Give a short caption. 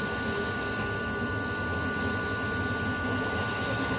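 Rhaetian Railway train running, heard from on board: a steady rumble of wheels on the track.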